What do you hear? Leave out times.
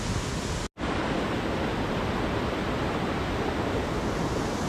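Mountain stream rushing over granite cascades and small waterfalls.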